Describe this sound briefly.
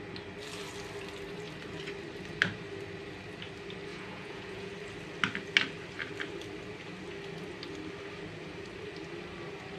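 Oil heating in a frying pan over a gas burner: a steady hiss and hum.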